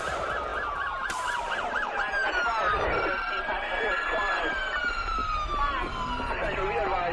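Emergency vehicle sirens, more than one sounding at once: a fast warbling yelp near the start, then long wails that slide slowly down in pitch.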